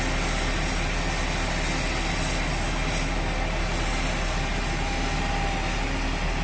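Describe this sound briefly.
Volvo EC950E crawler excavator working at a rock face, its heavy diesel engine running as a steady, continuous drone while the machine digs and swings.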